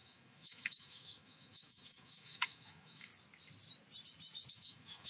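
Great tits calling at a feeder: series of short, high-pitched notes in quick bursts, growing faster and louder near the end.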